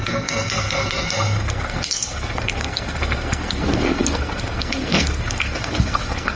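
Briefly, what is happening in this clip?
A slotted steel spatula stirring and scraping thick curry gravy in a metal kadhai.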